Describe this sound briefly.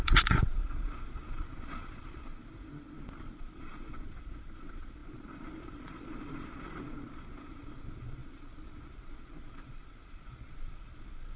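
Wind rushing over the microphone and skis sliding over packed, groomed snow during a downhill run.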